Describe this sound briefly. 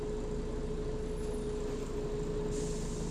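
Mercedes-Benz Citaro G articulated city bus running, heard from on board.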